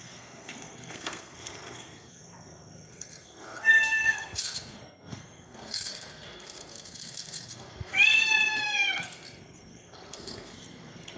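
Kitten meowing twice: a short high call about four seconds in, then a longer meow of about a second that rises and falls, near eight seconds in. Two sharp knocks fall between the meows.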